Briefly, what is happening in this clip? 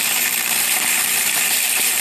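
High-voltage arc from a microwave oven transformer sizzling and crackling steadily as it burns into an apple through an embedded screw.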